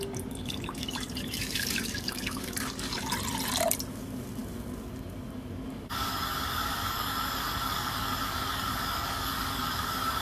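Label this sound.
simmering pot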